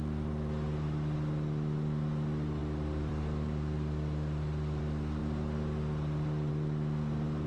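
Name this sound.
airplane engine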